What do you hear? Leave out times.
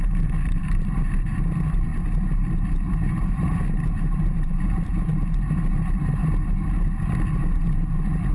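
Steady, loud low rumble of wind and road vibration on the microphone of a camera mounted on a moving road bike.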